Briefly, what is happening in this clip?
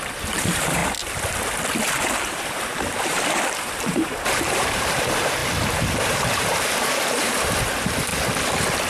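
Small waves lapping and washing up on a lakeshore, with wind buffeting the microphone.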